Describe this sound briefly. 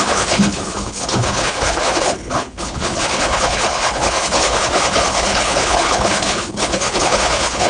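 Boar-bristle shaving brush scrubbing Proraso green shaving cream into a lather on two-day stubble: a continuous wet rubbing and scratching.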